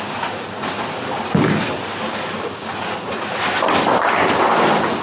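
Ten-pin bowling alley: a single heavy knock about one and a half seconds in, then about a second of clattering around three and a half seconds in, as of bowling pins being struck and scattered.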